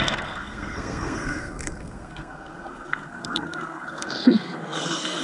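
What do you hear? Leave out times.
Scuba regulator exhaust heard underwater.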